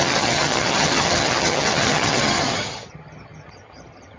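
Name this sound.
stream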